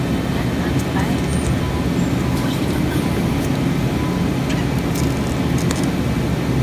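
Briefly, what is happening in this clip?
Steady low rumble of a large store's background noise, with a few faint clicks.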